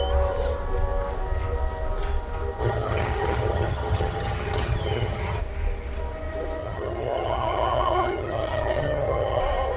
Gruta, Lithuania
in the park of soviet sculptures